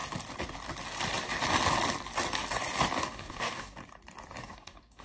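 Clear plastic packaging bag crinkling as it is handled and pulled open, stopping about three and a half seconds in.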